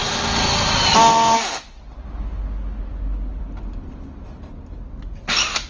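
Einhell 18V brushless cordless drill/driver boring into very hard angico wood for about two seconds, then a second short burst near the end. It is left on its screwdriver setting, so the torque clutch holds it back in the hardwood.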